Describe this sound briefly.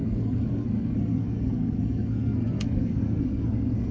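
Airliner cabin noise while taxiing: a steady low hum from the jet engines at low thrust and the cabin air system, heard from a window seat inside the cabin.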